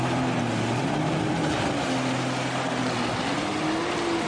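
Personal watercraft (jet ski) engines running under way, their pitch rising and falling as the riders throttle, over a rushing wash of water.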